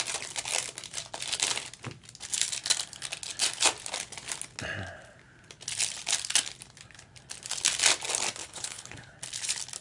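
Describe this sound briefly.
Foil-lined wrappers of 2023 Topps Chrome Cosmic baseball card packs crinkling and tearing as packs are ripped open and handled.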